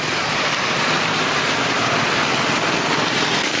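Road traffic: a vehicle passing, heard as a steady rushing noise.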